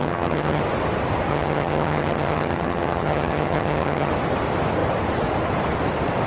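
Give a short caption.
Stream water rushing over rocks and small rapids, a steady unbroken rush.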